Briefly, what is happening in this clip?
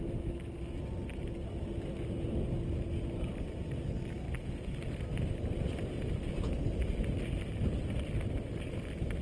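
Wind buffeting a helmet-mounted camera microphone over the rumble of a downhill mountain bike's tyres on dirt and gravel, with scattered small knocks and rattles.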